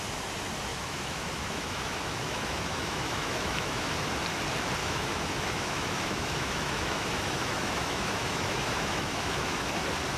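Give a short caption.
Floodwater rushing through a swollen creek and over rocks as whitewater.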